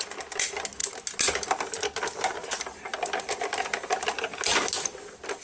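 Cuttlebug die-cutting machine being hand-cranked, its rollers pressing a stack of cutting plates, a metal die and kraft paper through to cut the paper. A steady mechanical grinding with scattered sharp clicks, the loudest about half a second in and again near the end.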